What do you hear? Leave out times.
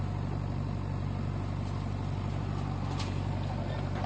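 Steady diesel engine running: the Swaraj 744 FE tractor's three-cylinder diesel standing at idle, with a JCB backhoe loader working alongside.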